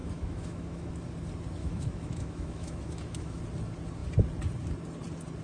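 Steady low hum of an idling vehicle engine under wind rumble on the microphone, with faint ticks and rustles of flag fabric against the pole-mounted camera. A single sharp knock comes about four and a half seconds in.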